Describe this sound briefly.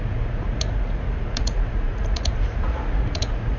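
Computer mouse clicking while selecting and copying text: about six sharp clicks at irregular intervals, several in quick pairs, over a faint steady low hum.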